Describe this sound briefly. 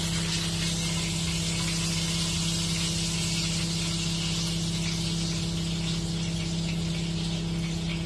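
Food sizzling in a frying pan on a gas hob.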